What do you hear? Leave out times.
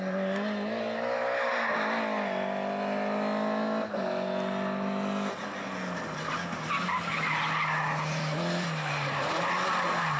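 Classic Lada saloon rally car's engine revving hard, its note rising and falling again and again as the car is driven through tight turns, with tyres squealing as it slides.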